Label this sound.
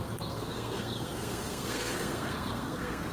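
outdoor ambience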